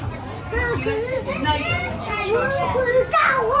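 Children's voices chattering and calling out, with one child shouting loudly in Mandarin near the end.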